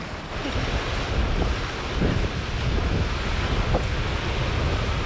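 Wind buffeting the microphone, with surf washing in the shallows.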